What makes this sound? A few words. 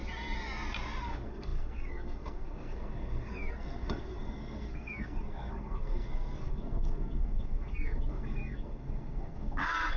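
duck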